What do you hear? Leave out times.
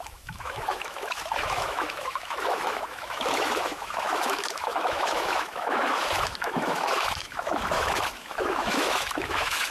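Water sloshing and splashing as someone in rubber waders wades toward the bank, hauling a wet gill net.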